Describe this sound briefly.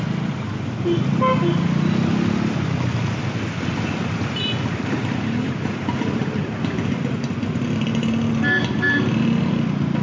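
Road traffic driving through a flooded street, with motorcycle and auto-rickshaw engines running through the water. Several short horn toots sound over it.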